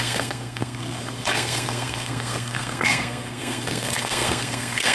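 A few scattered taps and rustles from handling old mobile phones picked from a pile and from shifting on the floor, over a faint steady low hum.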